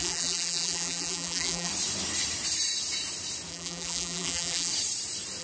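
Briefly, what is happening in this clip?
Union Pacific covered hopper cars of a freight train rolling past close by.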